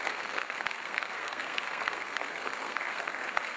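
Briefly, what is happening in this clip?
Audience applauding.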